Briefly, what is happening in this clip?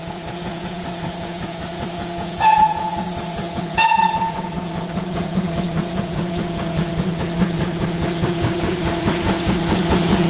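Steam train approaching, its running sound growing steadily louder.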